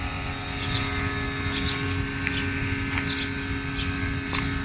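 A steady electrical-sounding hum over a low rumble, with short, downward-sliding bird chirps repeating every second or so.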